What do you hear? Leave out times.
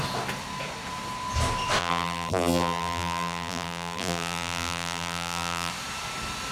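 Heavy feet thumping on a stairway.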